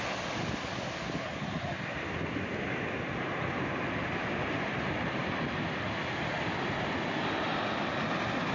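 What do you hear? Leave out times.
Pacific surf breaking and washing up over the sand in a steady rush, with wind buffeting the microphone.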